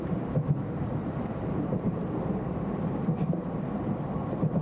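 JR Central 700 Series Shinkansen running at speed, a steady low rumble of wheels on track heard from inside the passenger cabin.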